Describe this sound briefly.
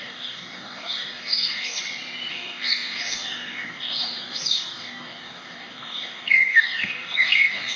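Birds chirping: many short, high chirps, each dropping in pitch, in busy spells with brief lulls between.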